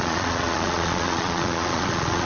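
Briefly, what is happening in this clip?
Steady, even hiss of room noise with a faint low hum underneath, unchanging throughout.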